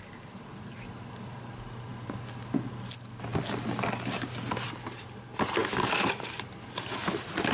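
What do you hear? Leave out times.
Plastic cling film crinkling and rustling as it is handled and pressed around small chocolate discs.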